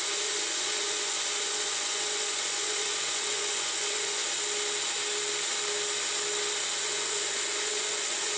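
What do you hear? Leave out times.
CNC-converted 9x20 benchtop metal lathe running steadily while a boring bar cuts inside a spinning bearing adapter.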